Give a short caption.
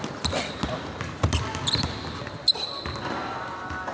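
A basketball bouncing repeatedly on a hardwood court during dribbling drills, in irregular sharp bounces, with short high squeaks from sneakers on the floor.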